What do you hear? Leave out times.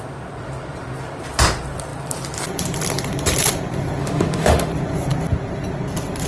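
Plastic food tubs and containers being handled: a series of separate sharp knocks and clicks as they are picked up and set down on a kitchen counter.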